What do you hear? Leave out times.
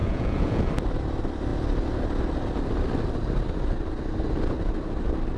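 Single-cylinder motorcycle engine running under way, with steady wind and road noise; the sound changes abruptly a few times, as from one riding shot to the next.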